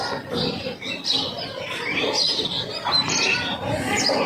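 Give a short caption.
Birds chirping over and over in short, falling notes.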